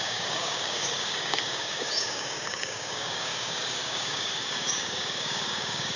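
Steady drone of insects in forest undergrowth, with a few short high chirps now and then.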